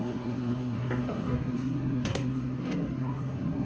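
A few light metallic clicks and taps as a splined steel piece is handled and slid onto a bevel pinion shaft, over a steady low hum.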